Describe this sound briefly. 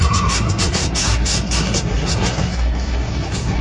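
Truck cab interior while driving: the engine's steady low drone and road noise.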